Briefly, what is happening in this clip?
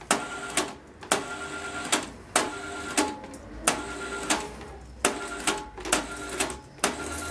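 Manual chain hoist being worked under the weight of a heavy engine.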